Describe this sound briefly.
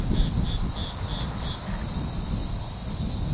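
Steady, high-pitched insect chorus.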